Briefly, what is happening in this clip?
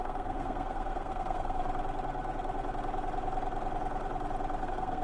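Bernina domestic sewing machine running steadily during free-motion quilting, its needle stitching continuously through the quilt layers.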